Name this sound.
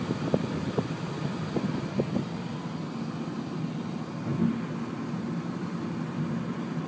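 car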